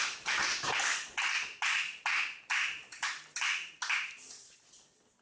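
Rhythmic rallying beat of claps and stomps, about two and a half a second, each sharp and echoing. It thins out and stops about four and a half seconds in.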